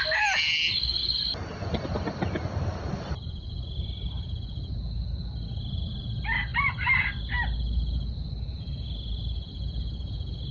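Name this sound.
rooster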